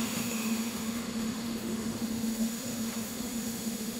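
Double Fairlie steam locomotive standing in steam: a steady low hum with a faint hiss, and a light click near the end.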